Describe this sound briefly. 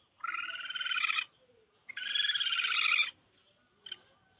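Recorded civet calls used as a hunting lure.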